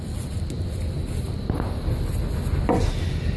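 Two brief handling clicks, a sharp one a little under two seconds in and a softer one near the end, as the plastic baffle is fitted onto a capsule polisher's brush, over a low steady background hum.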